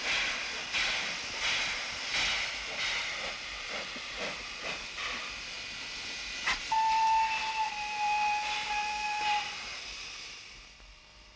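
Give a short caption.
Steam locomotive whistles sounding two long steady blasts.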